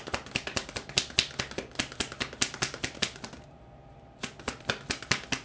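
A deck of tarot cards being shuffled hand over hand: rapid, sharp card clicks at several per second, stopping briefly a little past the middle before going on.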